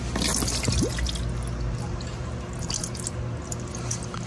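Spin-on oil filter coming off its mount with a wet squish about half a second in, then hot engine oil running and dripping out of the filter housing.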